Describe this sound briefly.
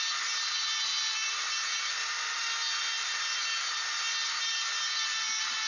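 Handheld corded electric grinder running steadily, its bit grinding into the wood of a ficus trunk chop to hollow it into a round, smooth cavity. A constant motor whine over the rasp of the bit on wood, the pitch dipping slightly now and then as the bit bears on the wood.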